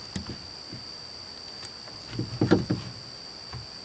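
Plastic water pump, accumulator tank and fittings being handled on a plywood workbench: a light click about half a second in, then a short cluster of knocks and scrapes a little past halfway. A steady high-pitched whine runs underneath.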